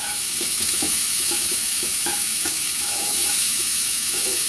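Diced vegetables (green onion, celery, red bell pepper) sizzling in oil in a frying pan, stirred and turned with a spatula that scrapes and taps against the pan in short strokes over a steady hiss.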